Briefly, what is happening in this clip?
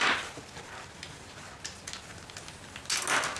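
Handling noise from a Baofeng UV-5R handheld radio and its earpiece cable being moved on a wooden desk.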